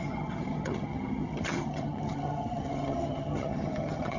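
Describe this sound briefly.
Electric commuter train's traction motors whining and gliding down in pitch as the train slows, over a steady running rumble. A few sharp clicks and knocks cut through it.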